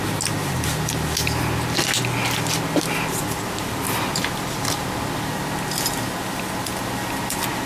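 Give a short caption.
Small plastic model-kit parts of a 1/144 High Grade Gundam kit being handled and pressed together by hand, giving irregular sharp clicks and snaps.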